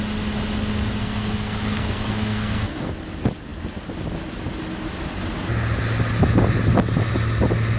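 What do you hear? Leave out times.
Engine hum and road noise of a moving car, in several cuts: a steady drone that jumps to a new pitch at each cut.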